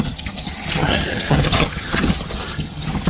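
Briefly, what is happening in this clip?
Winter hiking boots crunching through deep snow in uneven, irregular footsteps while crossing a small stream on snowy rocks.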